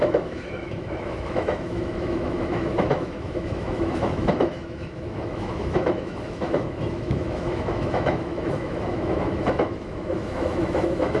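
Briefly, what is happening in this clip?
Kintetsu 1430 series electric train running between stations, heard from inside the car: a steady rumble and motor hum, with repeated clicks as the wheels cross rail joints.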